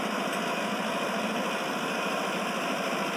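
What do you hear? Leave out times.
Mahindra Arjun tractor's diesel engine running steadily as it hauls a string of rail wagons along the track on rail wheels.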